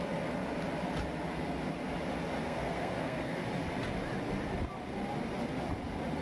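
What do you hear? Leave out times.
Steady rumble and rattle of a heritage railway carriage running on the track, heard from on board the moving wooden coach.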